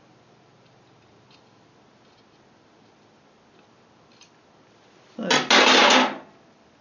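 Metal hand tools clattering on a workbench: one loud rattle about five and a half seconds in, lasting about a second. Before it there are only a few faint small ticks.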